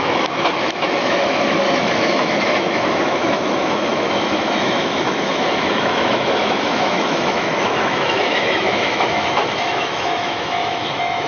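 Keihan 600 series two-car train passing close by, with steady running noise and its wheels clacking over the rail joints. A steady high tone joins about eight and a half seconds in.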